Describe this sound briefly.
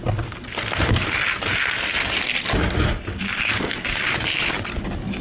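A dusty, chalky block being crumbled and crushed by hand, giving crisp, crackly crunches in clusters as chunks break off and powder falls.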